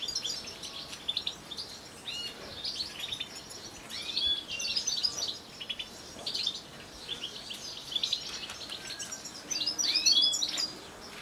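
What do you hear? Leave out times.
A flock of European goldfinches chirping and twittering in many short high notes.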